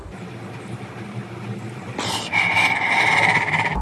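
A woman gagging, a strained open-mouthed throat noise, as a cotton swab is rubbed over the back of her throat for a COVID-19 throat sample; the gag reflex is setting in. It starts about halfway through, after a quiet first half.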